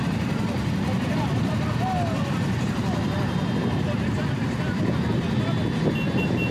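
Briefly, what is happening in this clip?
Many motorcycle engines idling and revving at once in a large crowd of bikes, among voices.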